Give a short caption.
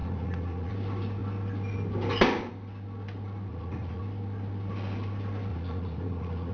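A steady low electrical-sounding hum.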